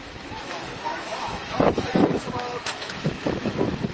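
Distant voices shouting across an open space, faint against a steady rush of wind on the microphone.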